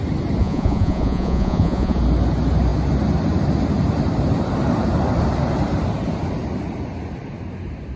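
Surf breaking and washing up a sandy beach, with wind rumbling on the microphone. The wash eases off over the last couple of seconds.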